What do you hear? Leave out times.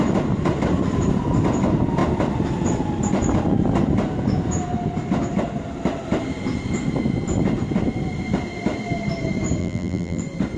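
Keisei electric train pulling into the station and slowing to a stop.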